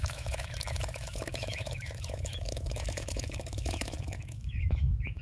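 Freezer-cold milk pouring from a clay bowl onto crushed biscuits in a clay bowl: a steady noisy pour full of small crackles, with a low rumble underneath.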